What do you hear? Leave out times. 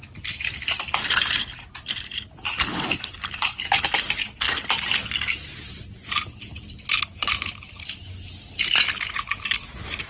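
Small die-cast toy trains clicking and scraping as a toddler's hands push and couple them on a bedsheet, with scattered rustles.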